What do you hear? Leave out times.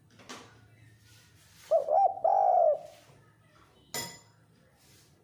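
Spotted dove cooing.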